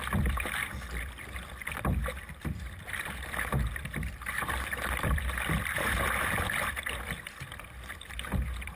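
Kayak paddle strokes splashing in the water, one after another, and choppy water slapping the hull, with a steady low wind rumble on the microphone while paddling into a headwind.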